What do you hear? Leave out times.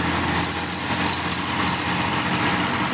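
Sonalika DI-50 RX tractor's diesel engine running steadily as the tractor works its way through a flooded, muddy field.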